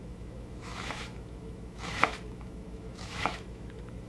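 Chef's knife dicing an onion on a cutting board: four slow, evenly spaced cuts a little over a second apart, each a short crunch through the onion ending in a sharp click of the blade on the board. Faint.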